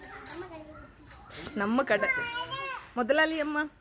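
Young children's high-pitched voices: softer talk, then two drawn-out calls, one about halfway through and one near the end.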